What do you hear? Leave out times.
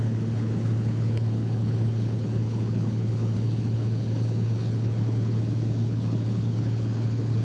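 Engine and propeller of a small sightseeing plane droning steadily in flight, heard from inside the cabin as a low, even hum.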